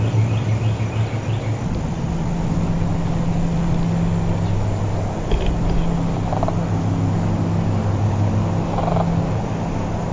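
Low steady hum of a distant motor, its pitch stepping up about one and a half seconds in, with a short quick run of high chirps near the start.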